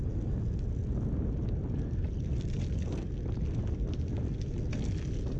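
Wind buffeting the microphone of a camera on a moving bicycle, a steady loud rumble, with the tyres crackling over the gravel towpath and small scattered clicks and rattles.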